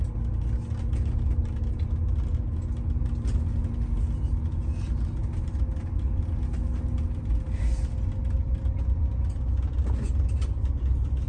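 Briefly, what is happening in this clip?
Tiffin Allegro Bus motorhome driving slowly over a packed-sand beach road, heard from inside the cab: a steady low rumble with small rattles and clicks.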